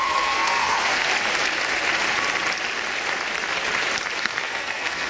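Audience applauding in a hall, with two rising whistles held over the first second.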